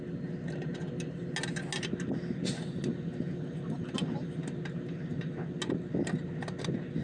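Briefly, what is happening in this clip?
Irregular sharp clicks and light taps of small hard parts and tools being handled, some in quick clusters, over a steady low hum.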